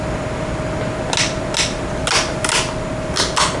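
Sharp plastic clicks, about seven in the last three seconds, unevenly spaced, from the FrSky Horus X10S Express transmitter's switches being flipped, over a faint steady whine.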